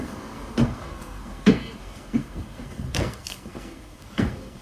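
Dull knocks and thuds from a person exercising with a wooden plyo box and a kettlebell: feet landing on the box and patio and the kettlebell being handled, about five impacts at uneven intervals, the loudest a little before halfway.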